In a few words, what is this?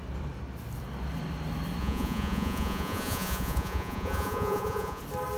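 car horn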